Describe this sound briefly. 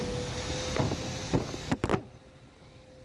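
Steady repair-shop background noise with a thin constant hum.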